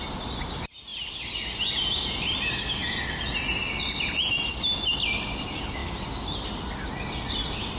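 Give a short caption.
Wire whisk beating a creamed butter and egg mixture in a glass bowl, its wires clicking and scraping rapidly against the glass in irregular runs.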